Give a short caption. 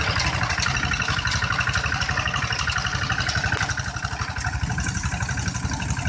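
Single-cylinder diesel engine of a two-wheel walking tractor running steadily under load while its cage wheels plow a flooded rice paddy.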